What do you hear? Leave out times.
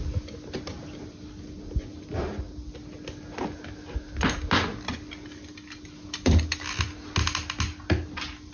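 Thin brass rods and a brass mounting plate clicking and tapping against each other as they are handled and fitted together: irregular light clicks with a few louder knocks.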